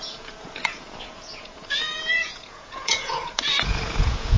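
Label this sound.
cat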